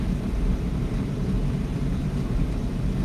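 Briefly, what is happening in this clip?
Steady low rumbling background noise with no clear events in it.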